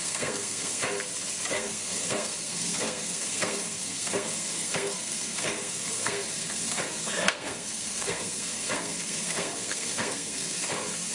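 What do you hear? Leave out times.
Steam locomotive working, with a continuous hiss of steam and a steady rhythm of beats.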